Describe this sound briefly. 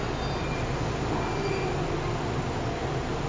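JR West 207 series commuter train's passenger doors sliding open at a station platform.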